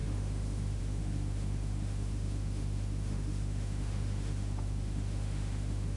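Steady low electrical hum with a layer of hiss, switching on abruptly at the start and holding level throughout: mains hum in the recording's audio.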